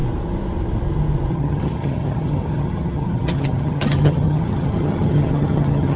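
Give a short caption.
Heavy truck's diesel engine running as the truck pulls away and rolls forward slowly, heard from inside the cab, its note shifting up and down.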